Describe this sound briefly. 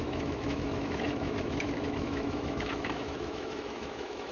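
Long 350 tractor engine running steadily under load while its PTO-driven rotary tiller churns garden soil, with a fast mechanical rattle.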